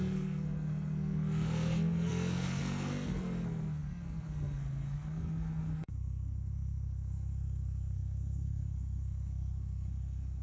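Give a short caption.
1994 Audi S4's turbocharged 20-valve inline five-cylinder engine, with a 3-inch straight-pipe exhaust and no catalytic converters, heard from inside the cabin on acceleration pulls. The engine note climbs with the revs and drops back at each gear change, across a few short clips.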